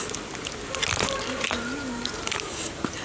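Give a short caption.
Thick crab gravy ladled onto a heap of crabs on a banana leaf: irregular wet plops and squelches with the knock of the ladle.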